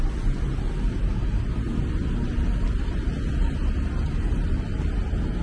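Steady low rumble of traffic and wind noise, with no distinct events.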